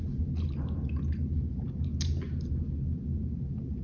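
Sipping and swallowing from a plastic water bottle through its flavor-cartridge cap, with faint wet sounds and a sharp click about two seconds in, over a steady low background hum.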